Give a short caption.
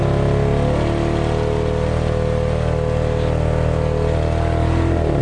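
Quad bike (ATV) engine running hard under load in soft, waterlogged bog.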